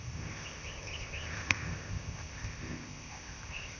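Low rumble of wind on the microphone, with a few faint high ticks about a second in and one sharp click a little before halfway.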